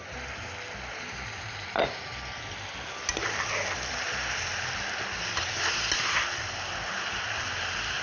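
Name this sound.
frying meat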